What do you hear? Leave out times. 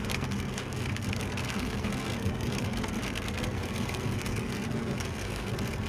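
Steady noise of a car driving in rain, heard from inside the cabin: tyres running through water on a wet road and rain striking the car, over a low road and engine drone.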